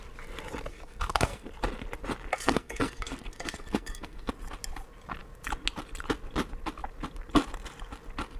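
A person chewing and crunching a mouthful of strained Greek yogurt topped with freeze-dried strawberries and crisp cereal, with many short crunchy bites.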